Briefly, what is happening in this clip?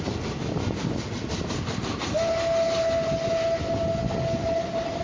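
Vintage ČSD passenger coaches rolling past with steady wheel and rail noise.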